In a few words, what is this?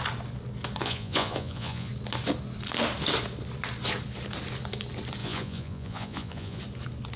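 slime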